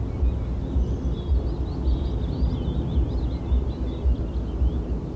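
Gusty wind buffeting the microphone in a low, uneven rumble. A small songbird sings a quick, twittering warble over it, starting about half a second in and fading near the end.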